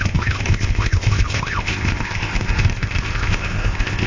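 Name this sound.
siren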